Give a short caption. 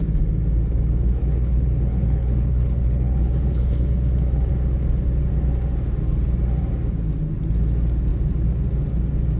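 Steady low rumble of engine and tyre noise inside a moving car's cabin.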